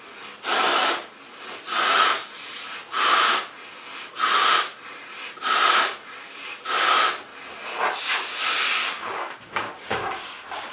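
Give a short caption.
A 16-inch latex balloon being blown up by mouth.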